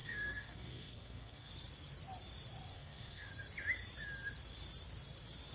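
Steady, high-pitched chorus of forest insects, with two brief groups of short high chirps, one at the start and one about three and a half seconds in.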